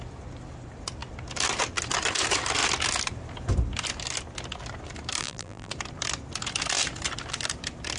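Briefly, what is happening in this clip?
Thin plastic transfer sheet of a vinyl decal crinkling and rustling as hands rub it down and peel it back off a van's painted side. The crackles and rustles come at an irregular pace, with a few longer rustles.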